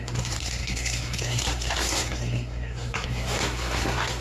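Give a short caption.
Cellophane and plastic wrapping crinkling and rustling as a wrapped lollipop and the bag's contents are handled.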